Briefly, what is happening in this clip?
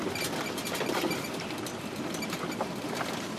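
Cab noise of a motorhome with a 7.4-litre Chevy 454 V8, rolling slowly onto a gravel lot.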